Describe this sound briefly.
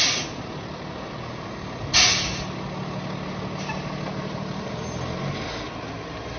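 Freightliner rear-loader garbage truck's engine running steadily.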